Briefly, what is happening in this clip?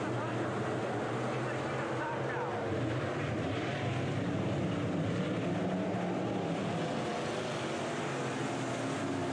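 A field of dirt-track sport modified race car engines running and revving together, their pitch rising and falling as the cars circle the oval.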